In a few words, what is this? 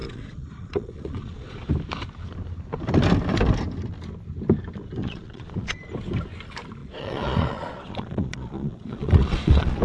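water splashing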